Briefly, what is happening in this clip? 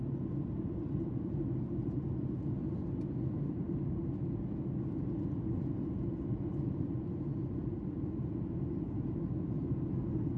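Steady cabin noise of a Boeing 737 in flight: a constant low drone of engines and airflow heard from inside the passenger cabin.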